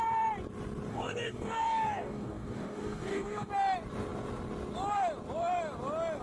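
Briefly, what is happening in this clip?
Paramotor engine running steadily in flight, with wind on the microphone.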